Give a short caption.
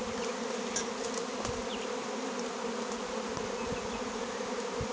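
A swarm of honey bees buzzing in a steady, continuous hum of many wingbeats around its cluster on a branch, as it is being collected into a woven straw basket.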